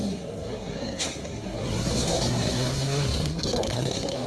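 Demolition derby car's engine running, heard from inside the cabin, its note rising and holding higher about two seconds in as it picks up revs. There is a short thump near the end.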